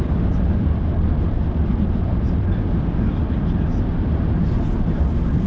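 Steady low rumble of a car driving on a motorway: tyre and engine noise heard from inside the cabin.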